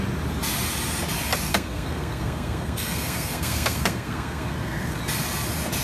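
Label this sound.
processing machine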